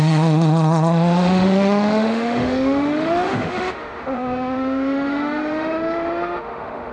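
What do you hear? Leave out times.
A modified Audi S4 B5 with an RS4 twin-turbo V6 and a Bugatti Chiron accelerating flat out from a rolling drag-race start.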